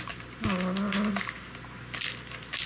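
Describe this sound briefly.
A cat's claws scratching and catching on a sisal-rope scratching post and batting a hanging toy mouse, a long uneven run of crinkly scratches and sharp clicks.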